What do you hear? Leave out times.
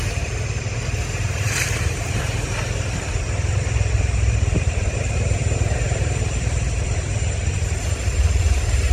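Steady low outdoor rumble.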